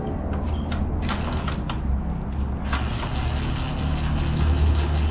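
Cordless drill running steadily for about three seconds, driving a screw into the plastic grille's sensor bracket, after a few clicks from handling the parts.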